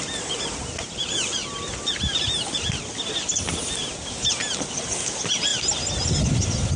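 Birds chirping with many short, repeated calls, over a few sharp clicks. A low rumble builds near the end.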